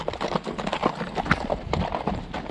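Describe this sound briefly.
Horse hooves clopping and scraping over rocky ground, a dense run of irregular knocks.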